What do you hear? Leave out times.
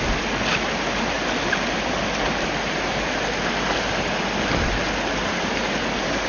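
Steady rush of a mountain stream flowing over rocks.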